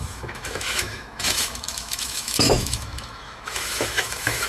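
Handling noises of unpacking percolator parts: faint rustling of cardboard and plastic wrap, with one sharp clink a little past halfway through.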